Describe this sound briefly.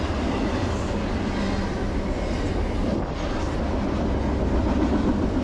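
Double-stack intermodal freight cars rolling past at speed: a loud, steady rumble of steel wheels on rail.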